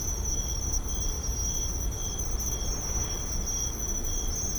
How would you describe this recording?
Insects, Dog sounds, Traffic sound, Beside the farmland and the grass, Binaural recordings, Sony PCM D100+ Soundman OKM II